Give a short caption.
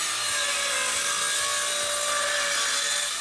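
Electric power saw cutting through a pine board.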